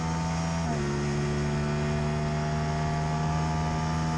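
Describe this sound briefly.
Motorcycle engine accelerating hard up through the gears, its pitch climbing and dropping at each upshift.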